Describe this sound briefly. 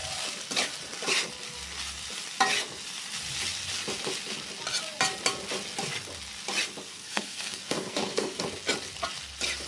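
Fried rice sizzling in a wok while a metal spatula stirs it, giving irregular scrapes and clinks against the pan over a steady frying hiss.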